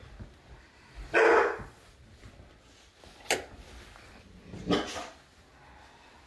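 A dog barking indoors: a few separate barks, the loudest about a second in.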